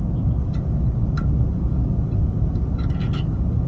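Thin copper shear wire being threaded through an aircraft switch guard's contact point, giving a few faint light ticks and scrapes, with a small cluster near the end, over a steady low hum.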